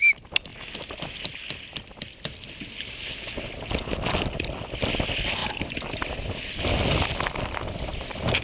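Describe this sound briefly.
Water sloshing and splashing against a small boat's hull.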